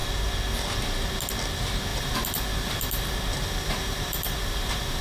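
Computer mouse button clicked four times, each click a quick press-and-release double tick, over a faint steady hum.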